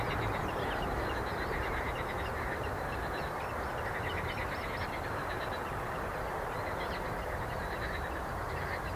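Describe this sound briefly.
Engine noise of a passing aircraft slowly fading away, leaving a steady rumble.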